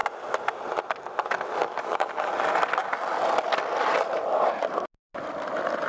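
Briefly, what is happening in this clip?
Skateboard wheels rolling over rough asphalt and concrete, a loud steady rolling noise with sharp clacks of the board's tail popping and landing.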